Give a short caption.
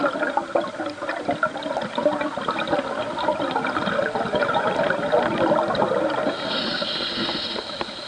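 Scuba breathing heard underwater through the camera.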